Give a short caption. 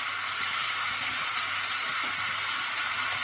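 Pork pieces sizzling steadily in a frying pan.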